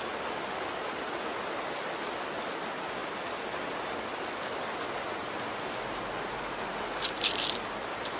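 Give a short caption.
Steady rain, with a few brief rustles and clicks from the desk.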